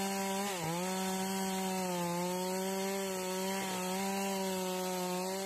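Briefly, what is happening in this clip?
Stihl chainsaw at full throttle ripping a manglid log lengthwise into planks.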